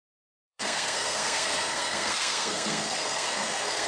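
Steady hiss of food cooking in a pot on a gas stove, starting after the sound cuts out completely for most of the first second.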